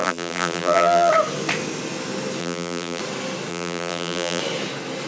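Basketball bounced a few times on a concrete court in the first two seconds, over the steady hum of an engine running. About a second in, a loud high-pitched tone is held for about half a second.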